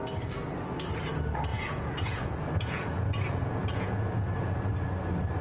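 A metal spatula scraping and clanking on a hot griddle while food fries, with many quick strikes over a steady sizzle, and a low rumble beneath.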